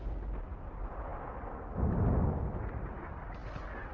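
Low rumbling booms like distant artillery fire, swelling about one and a half seconds in.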